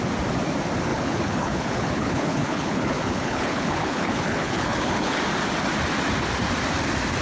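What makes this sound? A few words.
ocean surf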